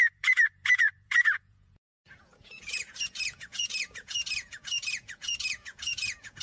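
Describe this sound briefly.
Grey francolins calling: a shrill note.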